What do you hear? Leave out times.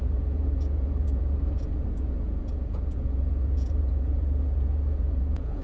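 Automatic gantry car wash heard from inside the car's cabin.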